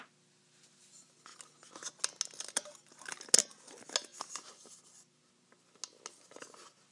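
Handling noise: light clicks and rustles of hands moving small metal lock parts and the camera, thickest in the middle, with one sharper click about three and a half seconds in.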